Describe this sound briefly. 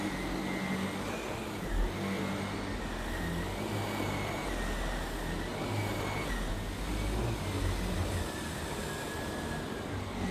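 Mains-powered vacuum cleaner running on carpet, a steady motor noise with a high whine that wavers in pitch.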